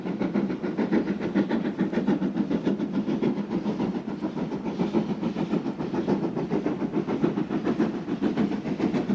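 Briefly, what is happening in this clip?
Steam exhaust of GWR Castle-class 4-6-0 No. 5029 Nunney Castle, a four-cylinder engine, working hard up a gradient with a train: a rapid, steady beat from the chimney.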